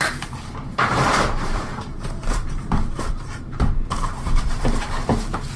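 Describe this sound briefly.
Hands unpacking a hockey trading-card box: cardboard and packaging rustling and scraping, with scattered sharp knocks and clicks as the box and its inner cases are handled and set down.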